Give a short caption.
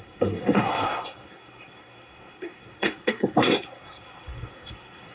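Ceramic plates being handled on a tabletop.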